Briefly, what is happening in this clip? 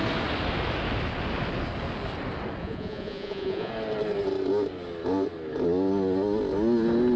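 Dirt bike engine heard close up from on board, revving up and dropping again and again as the rider accelerates and shifts along a dirt motocross track.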